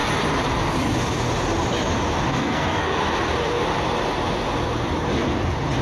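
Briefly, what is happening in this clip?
Diesel multiple-unit trains running through a station platform: a steady engine rumble and wheel noise.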